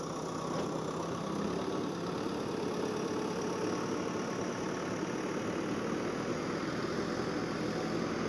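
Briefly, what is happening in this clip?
JCB 3DX backhoe loader's diesel engine running steadily.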